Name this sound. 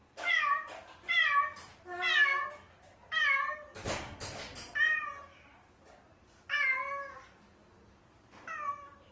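cat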